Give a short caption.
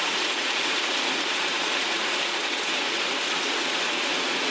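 Electric kitchen grinder running continuously, its blades chopping raw coconut chunks into grated coconut.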